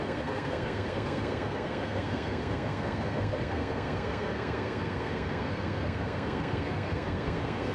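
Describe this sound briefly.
A freight train's tank cars and covered hopper cars rolling past. Their steel wheels make a steady, continuous noise on the rails.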